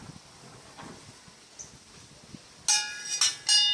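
Polished metal boat propellers knocking against each other as they are set down among others: three sharp clinks near the end, each ringing on with a bell-like tone.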